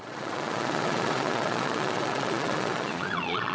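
A loud, steady rushing noise fades in. About two and a half seconds in, a police car siren starts with a few quick rising and falling sweeps, then settles into a fast warble.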